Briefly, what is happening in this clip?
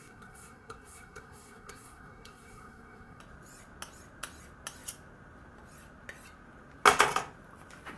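Knife edge drawn in light, quick strokes against a handheld diamond sharpening plate, a run of faint irregular metallic ticks and scrapes as a burr is worked off the edge.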